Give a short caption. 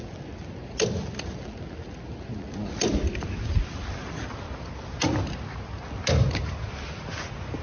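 Hand staple gun fastening chicken wire to a wooden frame.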